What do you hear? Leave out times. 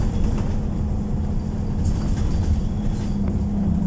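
Onboard sound of an Alexander Dennis Enviro200 single-deck bus on the move: a steady drivetrain drone with road rumble and scattered knocks and rattles from the body.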